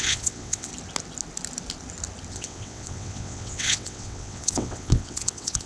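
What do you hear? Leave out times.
Irregular light ticks and taps of wet falling snow landing on the camera.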